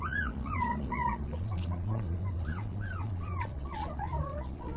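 Puppies whimpering: a string of short, high whines, each rising and falling in pitch, about two or three a second.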